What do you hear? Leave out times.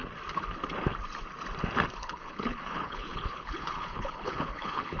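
Sea water lapping and gurgling against the hulls of a small catamaran afloat, with scattered light knocks.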